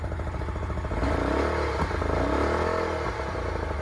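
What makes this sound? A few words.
outboard motor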